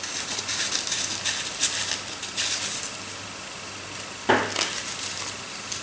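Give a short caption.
Scissors snipping a fringe into folded crepe paper.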